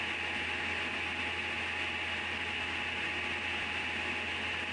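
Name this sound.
table saw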